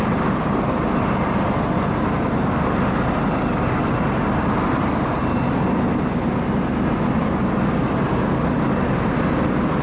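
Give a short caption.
Airbus A319CJ's twin IAE V2500 turbofan engines running steadily at taxi power: a constant jet rumble with a faint high whine.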